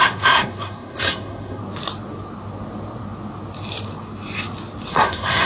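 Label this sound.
knife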